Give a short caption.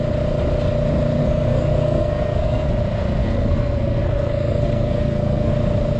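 Honda Rebel 500's parallel-twin engine running steadily at a road cruise of roughly 35 to 40 mph, with a steady engine tone over a low rumble and wind rushing past the microphone.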